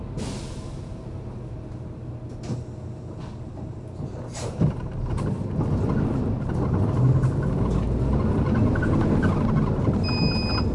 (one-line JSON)
{"title": "Gyeongju-si, South Korea - Bus ride", "date": "2016-10-06 14:30:00", "description": "Public bus ride in Gyeongju City", "latitude": "35.84", "longitude": "129.21", "altitude": "39", "timezone": "Asia/Seoul"}